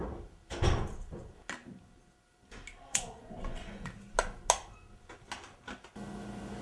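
A series of irregular knocks and sharp clicks, the loudest thump about a second in, followed near the end by a steady low hum of room noise.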